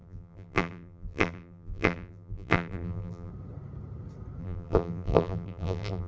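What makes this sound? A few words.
food packaging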